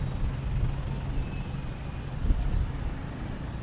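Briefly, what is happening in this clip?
Busy street traffic.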